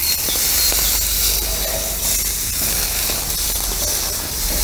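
Oiled zucchini slices sizzling on a hot gas-grill grate, a steady high hiss, with a light tap about a second in.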